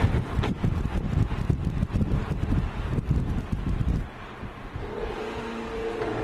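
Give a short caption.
Jaguar F-Type R coupe's supercharged V8 revving hard under acceleration, heard from inside the cabin.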